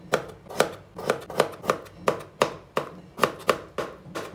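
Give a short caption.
Kitchen knife slicing a peeled potato into thin strips on a wooden cutting board.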